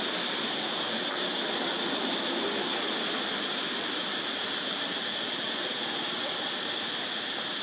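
Steady forest ambience: a constant high-pitched insect drone over an even hiss, with a single faint click about a second in.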